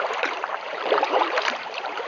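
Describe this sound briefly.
Kayak paddle strokes in water.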